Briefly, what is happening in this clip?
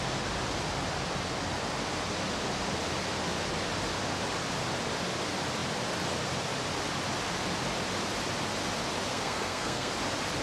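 Steady, loud rushing noise that holds level without change, with a low rumble underneath.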